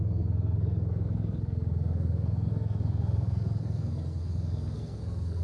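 Motorboat engine running steadily with a low rumble, easing slightly about two thirds of the way through.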